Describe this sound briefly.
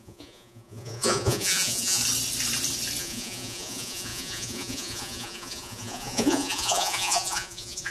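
Rice being rinsed in a stainless steel saucepan at a kitchen sink: a few knocks of the pot.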